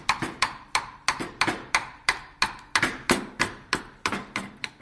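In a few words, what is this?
rotary carving tool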